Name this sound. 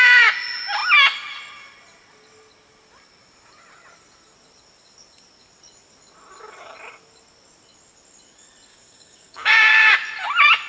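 macaw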